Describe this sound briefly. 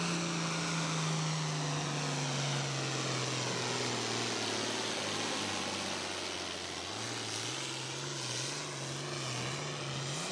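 Turbocharged diesel engine of an Altered Farm pulling tractor (466 cubic inch, A pump) running hard during a pull.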